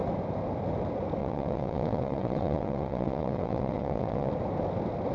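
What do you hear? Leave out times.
Steady wind and road noise from a Honda Gold Wing motorcycle cruising on a wet road, even and unchanging throughout.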